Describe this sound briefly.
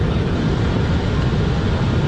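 Steady low rumble of wind buffeting the microphone.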